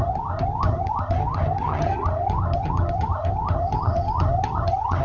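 Ambulance siren in a fast yelp, each note sweeping up and cutting back, about four a second, with low droning notes underneath.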